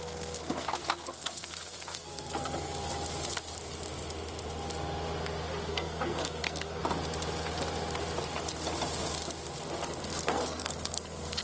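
A Komatsu PC-40 mini excavator's diesel engine runs steadily under load as it pulls a spruce stump out of the ground. Over the engine come repeated cracks and snaps of roots tearing and splintering.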